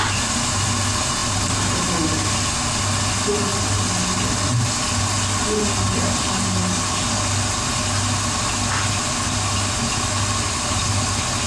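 Steady hiss of a covered pot simmering on the stove, with a few faint ticks.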